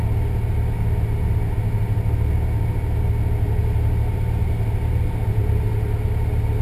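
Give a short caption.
Naturally aspirated Subaru flat-four engine idling steadily, heard from inside the cabin.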